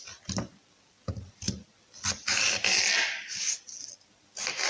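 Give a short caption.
Kitchen knife cutting a raw peeled potato into small pieces: repeated short, crisp slicing strokes in irregular bursts.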